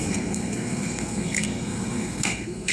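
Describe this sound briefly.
Foam-bead slime being squeezed and pulled apart by hand, giving off irregular sharp crackles, clicks and pops.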